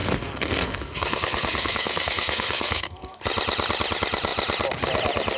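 Airsoft electric gun firing two long full-auto bursts, a rapid even stream of shots with a short break of under half a second between them. Before the first burst there is rustling, which fits spruce branches brushing past.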